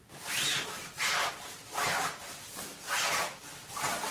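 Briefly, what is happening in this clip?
Fabric drape rustling and rubbing as its sleeve is pulled along a PVC pipe pole.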